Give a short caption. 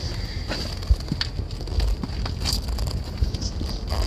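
Handling noise from a hand-held phone camera being moved around: scattered soft knocks, thumps and rustles over a low rumble, with a faint steady high-pitched tone throughout.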